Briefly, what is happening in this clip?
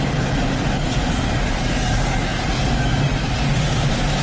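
CSX double-stack intermodal freight train rolling past at close range, a loud steady rumble of steel wheels on rail.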